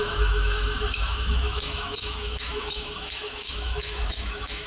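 ШИ-11 rotary stepping switch with its armature worked by hand against its flat return spring. The armature and ratchet mechanism give about ten sharp metallic clicks at roughly three a second, starting about a second in.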